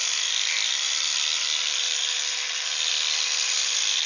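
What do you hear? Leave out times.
Angle grinder with a buffing pad running steadily against a rosewood board: a constant motor whine over the hiss of the pad on the wood.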